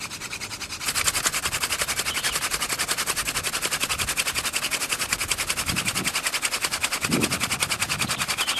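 Hand drill wooden spindle spun hard against a wooden fireboard, a fast, even rasping rhythm of friction strokes that grows louder about a second in and stops suddenly near the end. This is the friction that builds up smoking dust into a coal.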